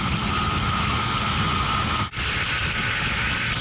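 A boat running at speed on Evinrude G2 E-TEC 300 two-stroke direct-injection outboards: a steady engine drone under loud wind and water rush. The sound breaks off for a moment about halfway through.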